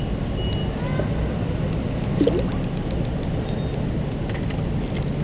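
Spinning reel clicking in two short runs of rapid, evenly spaced ticks, one about one and a half seconds in and one near the end, over a steady low background rumble.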